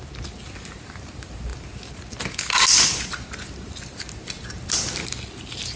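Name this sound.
plastic bag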